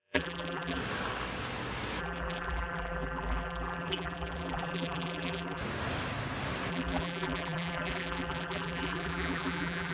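Steady, loud rushing noise like road traffic, with a low rumble, cutting in suddenly out of silence about half a second in.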